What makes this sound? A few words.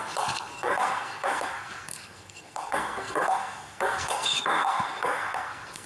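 table tennis ball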